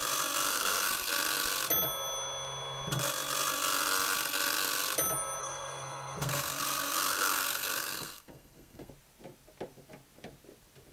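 A 1979 Teletype Model 43 teleprinter running its print test: the dot-matrix impact print head rattles out three lines of about two seconds each, with shorter, quieter gaps between lines. The printing stops about eight seconds in, and a few faint clicks follow.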